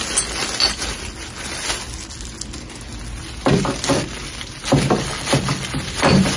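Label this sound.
plastic bag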